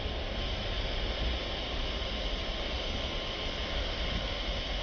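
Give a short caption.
The two CFM56-3 turbofan engines of a Boeing 737-300 freighter running as it rolls past.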